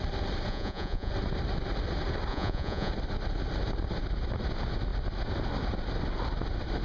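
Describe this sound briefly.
Suzuki V-Strom 650's V-twin engine running steadily at cruising speed, mixed with wind and road noise.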